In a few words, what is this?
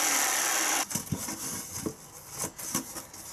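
jigsaw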